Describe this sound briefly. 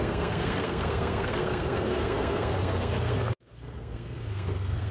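Engine of a small off-road vehicle running steadily while riding.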